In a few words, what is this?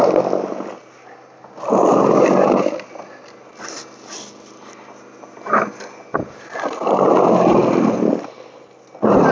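snow blower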